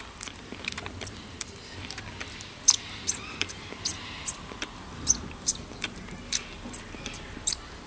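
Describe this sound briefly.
Wombat joey suckling milk from a bottle teat.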